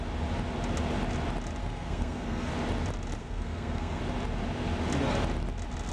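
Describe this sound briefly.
Steady drone of an anchor handling vessel's engines, a constant low hum with a faint steady tone, under a rushing wash of wind and sea that swells a couple of times.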